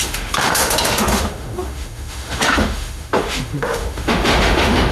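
Scattered knocks and clatter of kitchen things being picked up and handled at a counter, including a wooden knife block full of knives.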